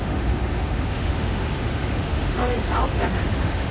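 Niagara's Horseshoe Falls heard from close by: a steady, dense rush of falling water and churning spray, with no let-up.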